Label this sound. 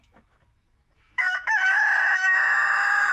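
rooster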